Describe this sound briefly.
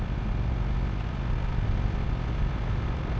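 The band sawmill's small gasoline engine idling steadily, with a few sharp knocks from the log and the clamps being worked on the steel mill bed.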